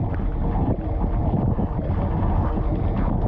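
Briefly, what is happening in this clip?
Dishwasher wash cycle heard from inside the tub: water jets from the spray arms splashing steadily over the wire rack and plate.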